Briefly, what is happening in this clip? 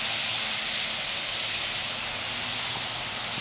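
4-4-0 steam locomotive hissing steam as it pulls away.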